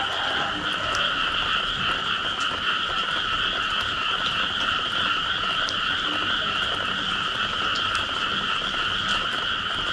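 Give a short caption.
A dense chorus of frogs calling after rain, the many calls merging into one steady, unbroken high-pitched sound with fainter lower calls beneath it.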